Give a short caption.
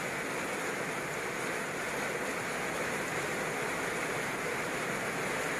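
Heavy rain pouring steadily onto wet pavement and standing water.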